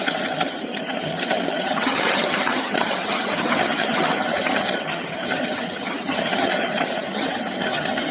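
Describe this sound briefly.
A pot of pork boiling hard on a gas burner.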